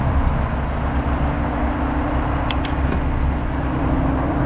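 Steady riding noise of a bicycle on a paved trail as heard from a camera on the bike: low wind rumble on the microphone with tyre and road hum. A few brief high chirps or clicks come about three seconds in.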